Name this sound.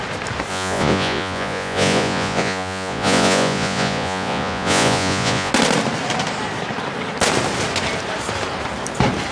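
fireworks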